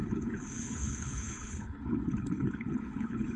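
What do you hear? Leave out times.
Scuba diver breathing through a regulator underwater.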